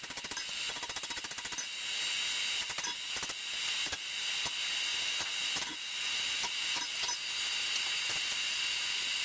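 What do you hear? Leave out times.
Hammer blows on hot 5160 steel at an anvil, in runs of strikes, over a steady high fan whir.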